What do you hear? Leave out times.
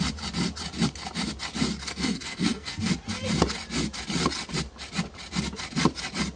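A carrot being grated on a stainless steel box grater.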